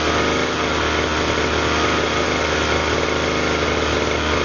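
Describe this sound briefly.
Small petrol lawn-mower engine being started.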